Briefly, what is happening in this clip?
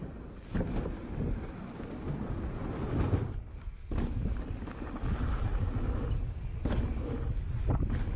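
Mountain bike ridden fast down a dirt and gravel enduro trail, heard from a camera mounted on the handlebars: a steady, loud rumble and rattle of tyres and bike over the rough ground, with a few brief dips in level.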